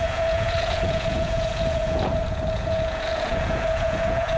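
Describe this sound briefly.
Steady whine from a moving vehicle, over wind rumbling on the microphone.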